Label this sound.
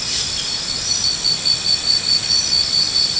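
insect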